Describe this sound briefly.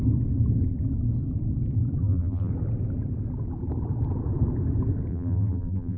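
Steady low rumble of moving aquarium water.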